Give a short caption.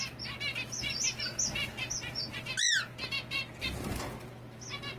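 Several zebra finches calling, a dense, continuous chatter of short repeated calls.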